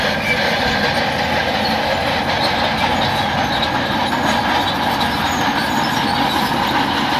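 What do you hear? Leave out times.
Shantui crawler bulldozer's diesel engine and steel tracks running steadily as it pushes rock fill.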